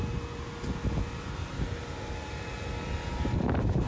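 Gusty wind buffeting the microphone, with a steady faint hum underneath; a stronger gust hits about three and a half seconds in.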